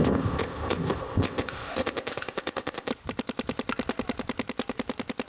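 Planet Eclipse Geo 3.5 paintball marker, fed by a Dye R2 loader, firing paintballs: a few separate shots at first, then a fast even string of about twelve shots a second, broken by a short pause about two and a half seconds in, that cuts off suddenly near the end.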